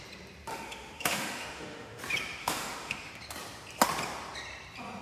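A badminton doubles rally: rackets striking the shuttlecock back and forth, about ten sharp hits at uneven intervals, each with a ringing echo off the hall, the loudest a little past halfway. Short squeaks, likely shoes on the court, fall between some of the hits.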